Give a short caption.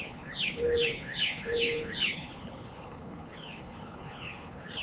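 Woodland birds singing in spring.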